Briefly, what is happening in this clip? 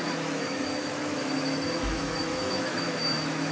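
Upright vacuum cleaner running over carpet, its motor tone wavering up and down as it is pushed along.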